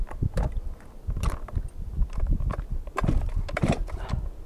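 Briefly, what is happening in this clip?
Irregular knocks, taps and bumps from a chainsaw and climbing rigging being handled up in a tree, over a low rumble.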